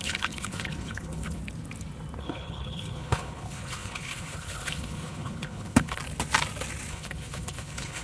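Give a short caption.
Wet sand-cement lump being crumbled and squeezed by hand in a basin of water: water sloshing and splashing with gritty crunching, broken by a few sharp clicks as the lump cracks apart.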